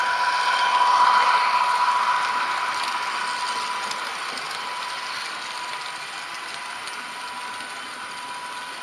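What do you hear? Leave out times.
HO-scale model train's small electric motor and gears running with a steady whine, with the wheels rattling on the track.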